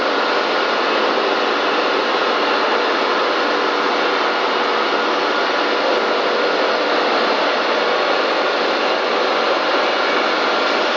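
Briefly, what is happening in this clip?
Two-station abrasive emery-belt polishing machine running steadily, grinding metal square tubes and flat bars: a constant loud grinding hiss with a faint steady whine underneath.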